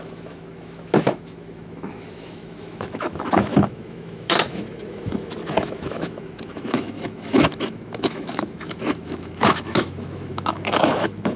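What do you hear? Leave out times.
Cardboard shipping case being opened and handled.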